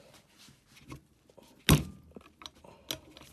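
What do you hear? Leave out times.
A steel screwdriver levering and scraping against the valve spring retainer of a JS171FFM single-cylinder head to free the valve keepers: light metal scraping with a few sharp metallic clicks.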